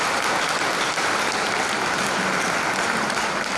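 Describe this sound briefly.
Congregation applauding.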